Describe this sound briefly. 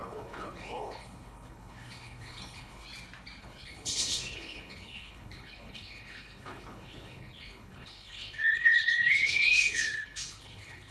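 Moluccan cockatoo calling.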